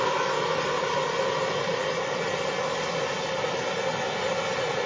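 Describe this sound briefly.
Jakadofsky Pro model gas turbine of a large RC scale EC-135 helicopter running steadily.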